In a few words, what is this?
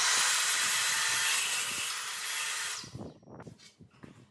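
miter saw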